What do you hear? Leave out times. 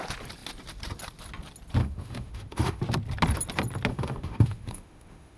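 A hooked bass splashing and thrashing at the surface beside a fishing kayak and being netted aboard, with irregular rattling and knocking of the landing net, rod and gear against the plastic kayak.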